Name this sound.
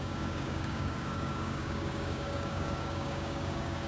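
truck engine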